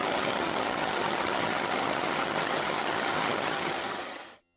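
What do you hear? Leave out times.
Small waves breaking and washing up a sandy beach: a steady hiss and wash of surf.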